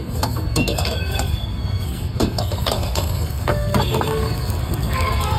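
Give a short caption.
Steel ladle clanking and scraping against an iron wok as fried rice is stirred and tossed, in quick irregular knocks, over a steady low rumble.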